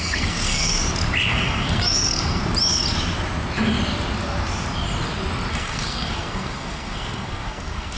Soundscapes > Urban
20250521 Castelbuono morning pt2
recorded with an Oppo A9 mobile phone between 7:20 and 7:30 a.m. in Piazza Margherita in Castelbuono (PA) on 22 March 2025. The chirping of swallows can be heard. The cries of blackbirds, pigeons and other birds. A few cars pass through the square. One hears the voices of passers-by in the distance. Some laughter of young people passing by. Meowing of stray cats. Employees of the bakery overlooking the square move chairs and tables.
square, italy, birds, early, fountain, morning, freesound20, town